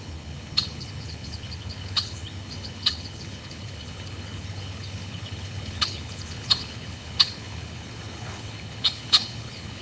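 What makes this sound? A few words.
bird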